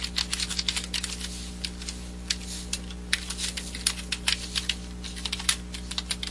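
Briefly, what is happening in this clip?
Typing on a computer keyboard: an irregular run of quick key clicks, over a faint steady low hum.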